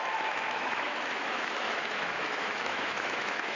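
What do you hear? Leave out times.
Audience applauding steadily after a dance performance ends.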